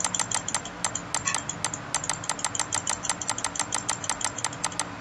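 Computer mouse button clicked over and over in a steady run of light clicks, about five a second.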